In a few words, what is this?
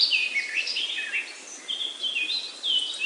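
bird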